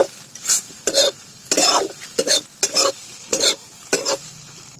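Flat metal spatula scraping and stirring fried egg with masala around a metal kadhai in quick strokes, a bit under two a second, stopping near the end.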